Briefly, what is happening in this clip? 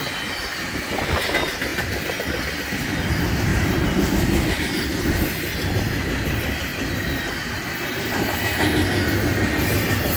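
BNSF train's cars rolling past on the rails, a steady rumble with a faint high wheel squeal.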